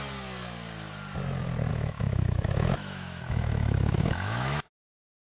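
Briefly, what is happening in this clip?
Small commuter motorcycle engine revved in about five short bursts, its exhaust popping and crackling with backfire as flames shoot from the pipe. This is a deliberately induced exhaust backfire.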